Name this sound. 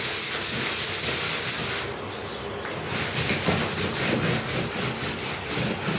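scrubbing cloth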